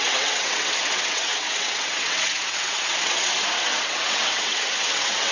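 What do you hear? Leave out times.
Several demolition derby cars' engines running and revving hard together, the pitch rising and falling as they accelerate.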